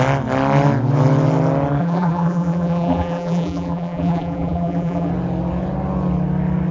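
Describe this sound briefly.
Several front-wheel-drive ice-racing cars on studded tyres, their engines revving hard together, pitch climbing and dropping as they accelerate, shift and corner.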